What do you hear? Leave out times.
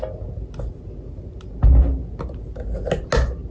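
Compact waffle maker being closed: a few light clicks and taps.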